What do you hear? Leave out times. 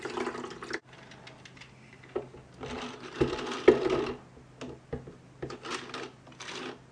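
Light plastic toy pots, pans and utensils clattering and rattling as they are handled. Later comes a plastic hand-crank egg beater whirring in several bouts, its beaters churning water in a toy saucepan.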